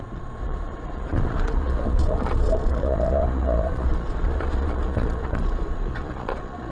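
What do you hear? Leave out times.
Lada 4x4 (Niva) running in low steady rumble as it drives over rough ground, heard from inside the cabin, with several sharp clunks: the AVT self-locking (limited-slip) differentials engaging.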